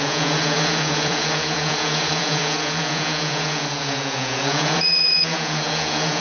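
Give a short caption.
Eight electric motors and propellers of an Oktokopter XL octocopter running in flight, heard from on board: a steady buzzing hum of several pitches that wavers and dips briefly a few times as the throttle changes.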